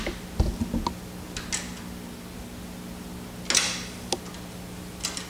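Scattered light clicks and knocks of hands working on parts inside a direct-to-garment printer's sheet-metal chassis, over a steady low hum.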